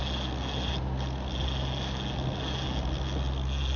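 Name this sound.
fishing reel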